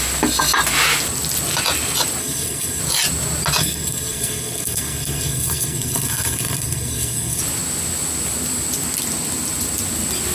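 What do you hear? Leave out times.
Chopped ingredients being tipped and scraped from a small clay bowl into a glass mixing bowl: a soft patter with scattered sharp clicks and taps of bowl and spoon against the glass.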